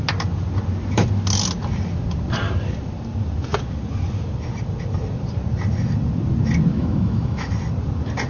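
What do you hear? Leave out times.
A 3/8-inch socket ratchet with an oil filter cap wrench, clicking as it works the oil filter housing cap loose.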